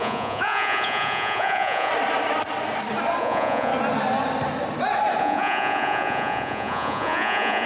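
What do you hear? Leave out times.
Badminton doubles rally in a large hall: rackets striking a shuttlecock in sharp, echoing hits, with people's voices through much of the time.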